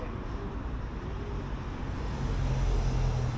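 Street traffic rumble, swelling as a vehicle passes about halfway through and then easing.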